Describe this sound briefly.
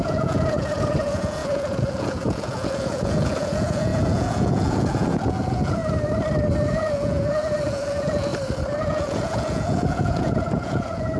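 Bicycle riding fast over a rough dirt trail: tyres on dirt, rattling and wind noise on the microphone, with a steady whine that drifts slowly up and down in pitch as the speed changes.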